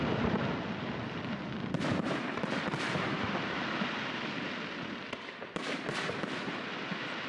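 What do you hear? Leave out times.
Aerial firework shells bursting during a fireworks display.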